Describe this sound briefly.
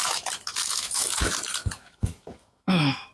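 Plastic snack packaging crinkling and crackling as a packet is handled and opened, in irregular bursts.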